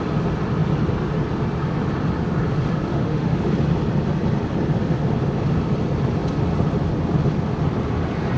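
Steady road and engine noise heard from inside the cab of a vehicle cruising on a highway, a constant low rumble with a hiss of tyres and wind above it.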